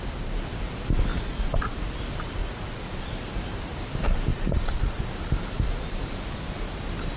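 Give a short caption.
Steady high-pitched drone of insects in a mangrove, with scattered sharp knocks and clicks.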